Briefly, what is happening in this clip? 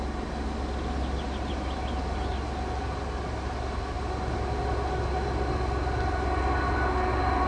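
Czech class 754 diesel locomotive 754 066 with a train, its V12 diesel engine running with a steady whine.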